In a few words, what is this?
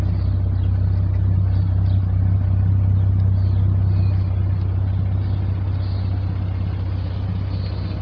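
car exhaust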